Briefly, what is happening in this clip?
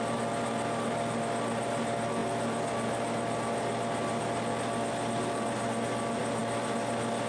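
Steady mechanical running noise that does not change, with several steady hum tones over an even wash of noise.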